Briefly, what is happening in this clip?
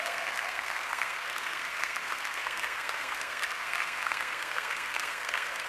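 Audience applauding in an even, unbroken wash of clapping, with a few faint voices rising over it.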